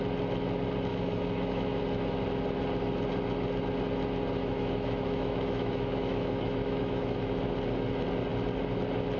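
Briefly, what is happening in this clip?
Steady engine and rotor noise heard inside the cockpit of a Guimbal Cabri G2 helicopter in a low hover: its four-cylinder Lycoming piston engine and rotors run at constant speed, an even drone with several held tones.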